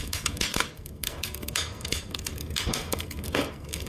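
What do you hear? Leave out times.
Wood fire in a fireplace crackling, with irregular sharp pops and snaps from the burning logs.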